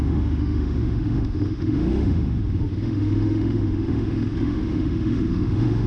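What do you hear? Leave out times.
Motorcycle engine heard from on board while riding a sandy dirt trail, its pitch rising and falling with the throttle throughout, with a few knocks from the bike over bumps.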